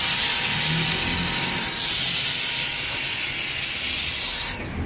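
Pressure washer with a foam-cannon soap bottle spraying a jet of soapy water onto a car wheel: a steady hiss of spray and splashing over a low rumble, cutting off shortly before the end.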